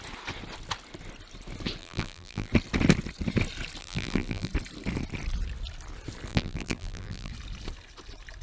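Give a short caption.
Water from a small mountain spring trickling and splashing, with scattered clicks and knocks.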